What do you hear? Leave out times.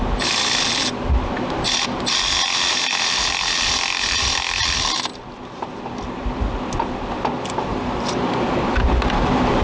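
Milwaukee M12 cordless 1/4-inch ratchet running a bolt in short bursts, its motor whining as it starts and stops several times.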